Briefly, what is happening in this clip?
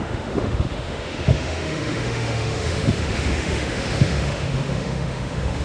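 Street traffic: a vehicle engine running nearby under a steady rumble of wind on the microphone, with a few short knocks.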